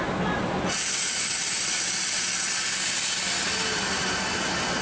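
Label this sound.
bus air brakes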